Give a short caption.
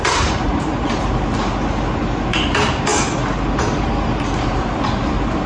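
A handful of short clicks and scrapes from copier parts being handled during disassembly.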